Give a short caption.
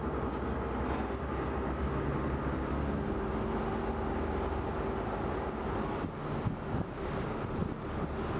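Motorboat engine running steadily as the boat cruises, a continuous low drone with a rushing noise over it.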